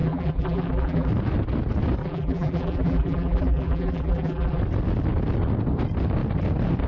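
Steady, heavy wind buffeting on the GoPro Hero 7 Black's microphone from a moving Honda Forza 125 scooter, with the scooter running and road noise mixed in underneath.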